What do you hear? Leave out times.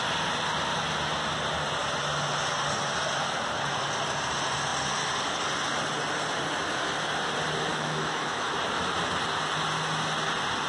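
HO scale model trains running on the layout: a steady rolling rush of wheels on track, with a low hum that swells and fades a few times.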